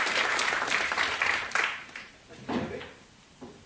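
Audience applauding, the clapping dying away about two seconds in. A short low sound follows near the end.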